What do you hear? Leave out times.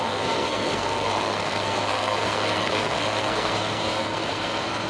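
Motorcycle engine heard from an onboard camera at road speed, with steady wind and road rush.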